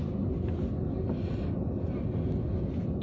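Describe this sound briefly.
Steady low rumble of a high-speed train, heard from inside the passenger carriage while it runs at speed.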